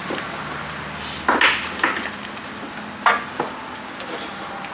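Handling noise at the transmission cooler line, which has clear flush tubing hanging from it: two pairs of sharp clinks, about a second and a half apart, over a steady low hum.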